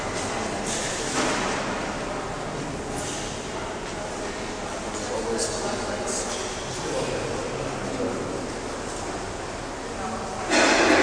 Am Hof, Bonn, Deutschland - Passageway Uni Bonn
This large passageway has a very specific acoustics due to its baroque architecture with its marble floors and smooth walls.
Nordrhein-Westfalen, Deutschland, 24 August